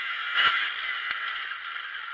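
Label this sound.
motorcycle engine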